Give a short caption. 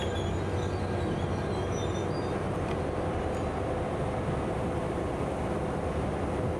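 NJ Transit ALP-45DP dual-mode locomotive pulling in and standing at the platform, its diesel engine running with a steady low hum and a constant tone.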